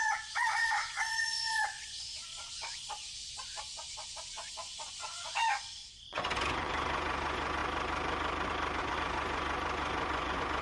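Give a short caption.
A rooster crowing.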